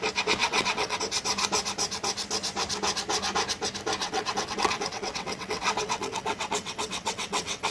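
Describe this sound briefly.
A coin scratching the coating off a lottery scratch ticket.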